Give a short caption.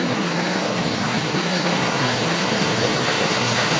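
Forklift engine running steadily at low revs, with an even mechanical drone throughout.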